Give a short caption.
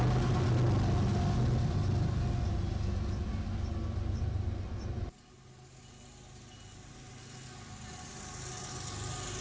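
CSX freight train's diesel locomotives approaching and passing close by.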